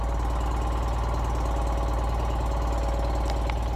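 Wheel Horse garden tractor's engine running steadily, with an even, rapid firing beat; two faint light clicks about three and a half seconds in.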